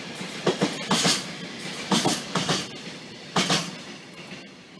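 Container freight train passing at speed, its wheels clacking over the rail joints in repeated groups over a steady rumble. The last clacks come about three seconds in as the final wagon passes, then the rumble fades away.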